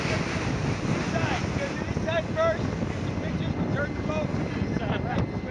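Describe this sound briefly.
Wind buffeting the microphone over the steady rush of a high-speed tour boat running across open water.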